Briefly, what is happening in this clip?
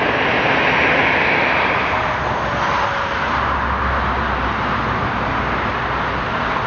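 Jet engines of a Boeing 777 wide-body twin-jet airliner on final approach and landing.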